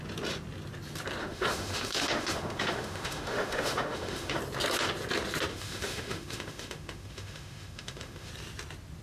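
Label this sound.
paper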